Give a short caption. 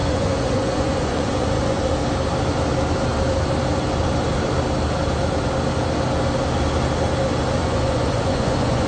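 Cockpit noise of a KC-135R Stratotanker: a steady drone of its CFM56 (F108) turbofan engines mixed with air rush. A steady mid-pitched hum sits over a low rumble.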